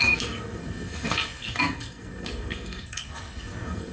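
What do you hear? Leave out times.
Spoon and chopsticks clinking against bowls and a pan during a meal.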